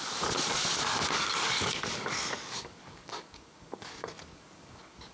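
A stiff paper scroll being unrolled: paper rustling and crackling for about the first three seconds, then only a few faint crinkles.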